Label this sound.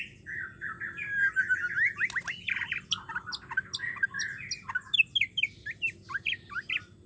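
shama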